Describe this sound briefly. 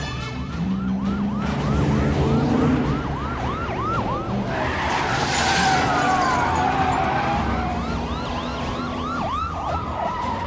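Police car sirens sounding, sweeping slowly up and down and switching at times to a fast yelp, over car engines revving and road noise.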